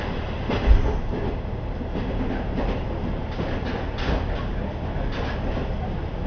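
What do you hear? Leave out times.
KiHa 40 series diesel railcar running along the line, heard from inside the car: a steady rumble of wheels and running gear with scattered clacks over rail joints.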